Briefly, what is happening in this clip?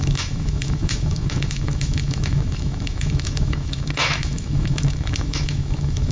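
Irregular crackles and pops over a steady low rumble.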